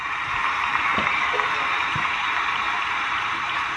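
An audience applauding: a dense, steady wash of many hands clapping that eases off slightly near the end.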